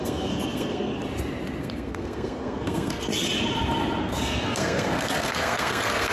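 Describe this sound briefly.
Tennis rally on an indoor hard court.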